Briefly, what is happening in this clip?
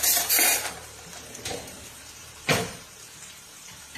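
A spoon scraping and clinking against a bowl and plate as sauce is spooned onto plated salmon, in scattered separate knocks and scrapes.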